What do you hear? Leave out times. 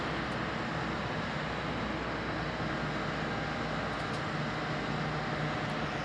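Steady aircraft noise from a Boeing 787-8 airliner during pushback by a tow tug.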